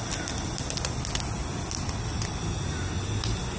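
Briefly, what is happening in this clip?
Popcorn kernels popping in an uncovered frying pan over a gas camping stove.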